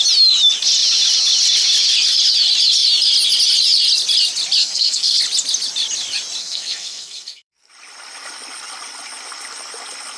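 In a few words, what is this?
birds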